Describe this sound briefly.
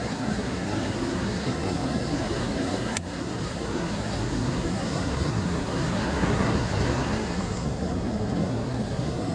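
Surf breaking steadily on a sand beach, with wind on the microphone.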